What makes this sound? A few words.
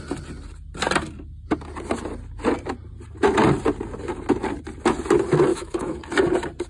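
tool cases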